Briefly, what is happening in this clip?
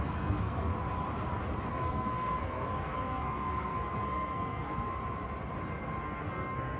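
MTR M-train electric multiple unit running through a tunnel, heard inside the car as a steady rumble of wheels on rail.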